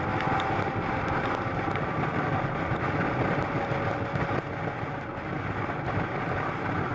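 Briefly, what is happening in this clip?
Thundercat inflatable race boat under way at speed: its outboard engine running hard.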